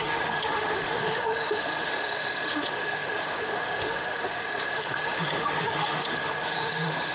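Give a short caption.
Underwater ambience.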